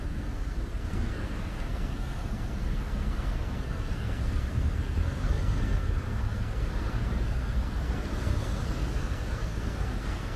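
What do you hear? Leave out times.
City street traffic.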